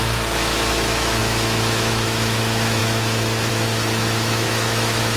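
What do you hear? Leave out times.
Tow boat's engine running steadily at speed, close up and loud, its pitch holding even as it pulls a water-skier.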